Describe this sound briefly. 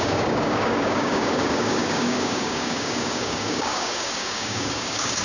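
Heavy rain falling steadily.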